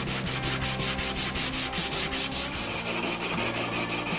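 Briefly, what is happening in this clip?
Hand sanding block rubbed back and forth over ebony box pieces, giving a quick, even run of rasping strokes.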